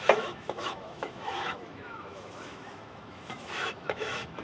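A cleaver scraping across a plastic cutting board as chopped meat is gathered up, with a few sharp knocks of the blade on the board in the first second or so and rasping scrapes later.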